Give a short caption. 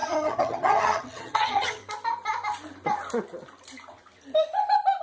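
A baby and a young boy laughing over and over, with water splashing in a bathtub.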